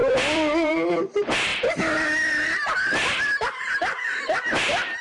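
A person wailing and shrieking loudly in a wavering, trembling voice, then a high held cry with short sliding yelps: the wordless cries of a character possessed by a ghost.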